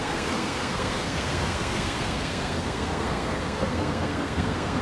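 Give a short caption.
Steady rushing of a mountain waterfall plunging down a rock face into a pool.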